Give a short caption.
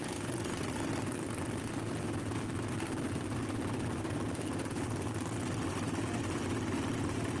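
Engines of small dirt-track racing machines idling and running at low speed, a steady drone with no hard revving.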